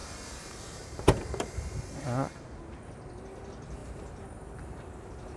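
Power tailgate of a 2016 Mercedes-Benz GLC 250 opening by remote key: two sharp clicks as the latch releases about a second in, then the tailgate motor's faint steady hum as the hatch lifts, stopping about four and a half seconds in.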